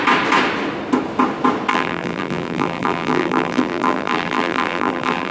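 Hammer striking sheet metal repeatedly, about three blows a second at an uneven pace, each blow ringing briefly.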